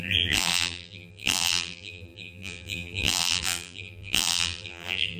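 CZ 75 P-07 non-blowback CO2 airsoft pistol firing four sharp shots: two about a second apart, a pause of nearly two seconds, then two more about a second apart.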